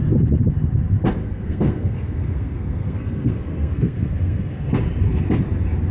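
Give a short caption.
Stadler Flirt3 electric multiple unit rolling slowly into the platform: a low rumble.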